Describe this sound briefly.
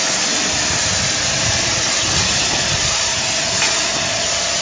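High-pressure washer jet spraying water onto a truck's painted metal cab and chassis: a loud, steady hiss, over a constant hum from the washer's pump.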